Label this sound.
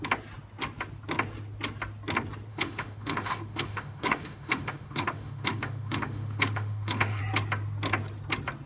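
engine valve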